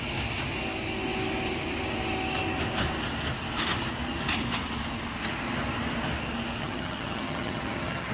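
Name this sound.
freight train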